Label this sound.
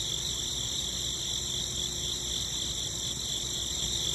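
toy motor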